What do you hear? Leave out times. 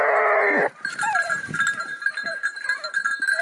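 Hunting dogs baying and yelping as they set off after a wild boar.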